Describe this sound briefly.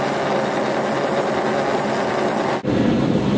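Motor-driven drawing machines running with a steady mechanical sound.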